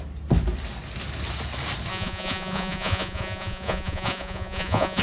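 Handling noise of a rolled diamond-painting canvas being packed back into its cardboard kit box: steady rustling with a sharp knock about half a second in and a few lighter knocks near the end.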